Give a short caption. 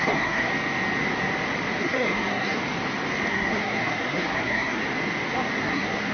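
EPE foam sheet production line machinery running steadily: a constant hiss of machine noise with two steady whining tones, one high and one lower.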